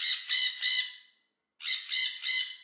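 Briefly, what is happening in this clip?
Parrot squawking in three quick runs of three or four harsh calls each, with short silent gaps between the runs.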